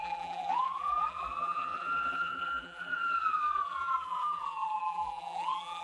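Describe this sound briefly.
Ambulance siren in wail mode: two siren tones slightly out of step, each sweeping up quickly and sliding slowly back down in long cycles.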